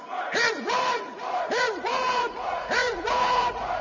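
A group of men shouting together in unison, short loud shouts repeated about twice a second, each rising and falling in pitch.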